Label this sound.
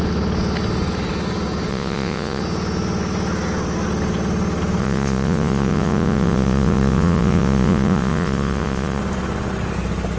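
boat engine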